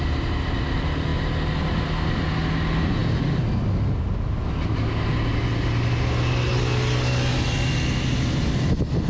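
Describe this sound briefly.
Honda Twister 250's single-cylinder four-stroke engine running while the motorcycle is under way. Its pitch holds steady for stretches and shifts several times, over a steady rush of wind and road noise.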